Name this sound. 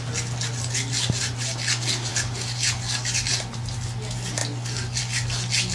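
toothbrush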